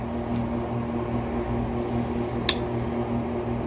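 Steady low room hum with a faint steady tone, and a single faint click about two and a half seconds in.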